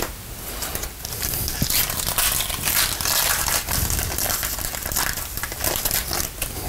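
A foil trading-card pack wrapper being torn open by hand, crinkling and crackling, loudest between about two and four seconds in.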